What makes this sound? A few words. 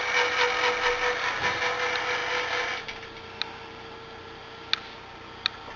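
antenna rotor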